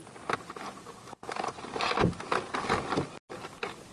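Plastic packaging crinkling with scattered taps and clicks as hands handle a shrink-wrapped cardboard box; the sharpest click comes about two seconds in.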